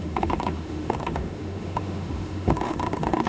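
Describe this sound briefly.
Toy minicars being handled on a tabletop: a scatter of light clicks and small rattles from the little cars and their wheels.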